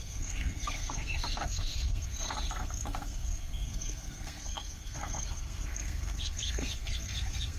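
Birds chirping with quick falling notes, over a steady low rumble, with scattered clicks in the first half.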